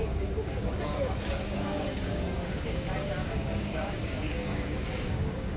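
City street ambience: a steady low rumble of traffic with indistinct conversation from people seated at a café terrace.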